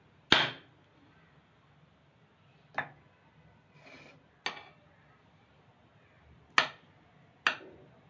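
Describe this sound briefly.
Kitchen knife chopping a bar of soap into small pieces, the blade knocking sharply on the countertop with each cut.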